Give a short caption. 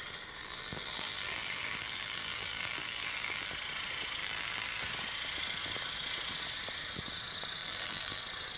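Bowl gouge cutting a spinning Bradford pear bowl blank on a wood lathe.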